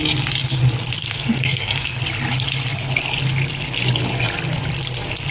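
Mini potato samosas deep-frying in hot oil in an iron karahi over a low flame: a steady, fine crackling sizzle, with a steady low hum underneath.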